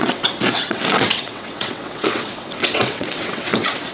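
Scissors cutting through the packing tape along a cardboard box's seam: an irregular run of snips and clicks as the blades bite through tape and cardboard.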